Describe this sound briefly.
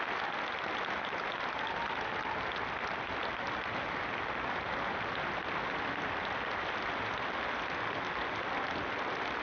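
Large concert audience applauding steadily, a dense continuous clapping that eases slightly over time.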